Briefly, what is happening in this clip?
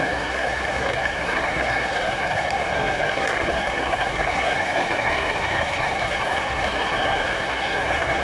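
Steady underwater hiss and low hum heard through a GoPro's waterproof housing, with a few faint clicks.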